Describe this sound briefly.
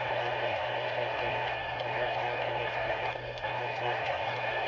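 Moonraker Minor II CB radio hissing steadily through its own speaker with the squelch open: unsquelched receiver noise, with a steady low hum underneath.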